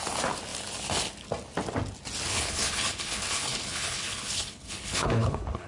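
Cardboard camera packaging handled on a glass tabletop: rustling, scraping and light clicks as the box is moved and opened, with two sharp knocks about a second apart near the end.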